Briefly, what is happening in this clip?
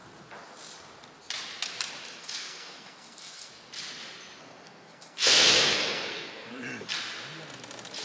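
Kendo kiai shouts ringing in a large hall.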